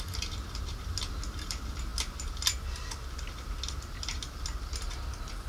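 Irregular light metallic clicks and taps, with one sharper click about halfway through, as a gloved hand works the parts inside the open crankcase of a Shindaiwa EG16 generator engine.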